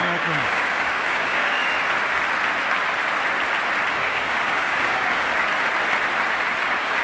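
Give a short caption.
A large audience applauding steadily for about half a minute, with a few voices calling out now and then.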